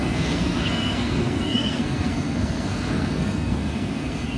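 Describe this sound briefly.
London Underground S Stock train running slowly along the platform track in a subway station.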